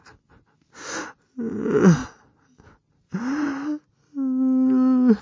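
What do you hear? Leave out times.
A person crying.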